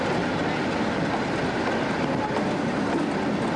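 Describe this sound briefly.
Class 47 diesel locomotive 47833 standing with its Sulzer twelve-cylinder engine idling, a steady, even running sound.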